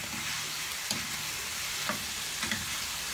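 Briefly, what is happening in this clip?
Chicken pieces frying in oil in a pan, a steady sizzle.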